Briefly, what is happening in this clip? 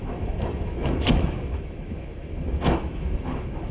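Passenger train running: a steady low rumble of the carriage with irregular sharp knocks and clanks.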